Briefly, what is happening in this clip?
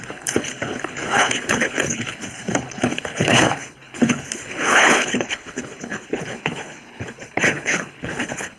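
A tape-wrapped cardboard parcel being cut and torn open: irregular rips, scrapes and crinkles of packing tape, plastic wrap and cardboard.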